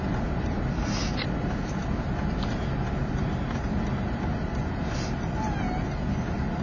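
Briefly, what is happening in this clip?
Steady low rumble of a vehicle driving, heard from inside the cabin.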